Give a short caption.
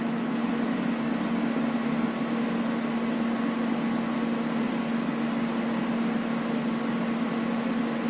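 TIG welding arc buzzing and hissing steadily as steel gusset plates are tacked onto a bracket.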